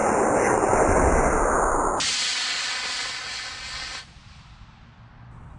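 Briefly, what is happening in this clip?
Model rocket motor, an Estes C6-3 black-powder motor, firing at liftoff.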